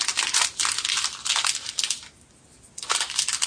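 Crinkling and crackling of papercraft materials being handled: a dense run of small crackles that stops for a moment about two seconds in, then resumes.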